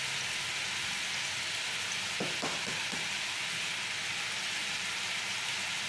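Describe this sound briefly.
Thinly sliced beef sizzling in a hot oiled nonstick frying pan: a near-quiet pan with a few small taps.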